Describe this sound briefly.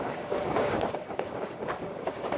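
Supervia Série 500 electric multiple-unit train running, its wheels clicking over rail joints.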